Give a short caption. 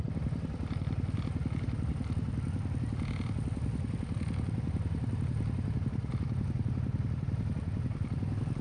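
Motorcycle engine running steadily at low revs.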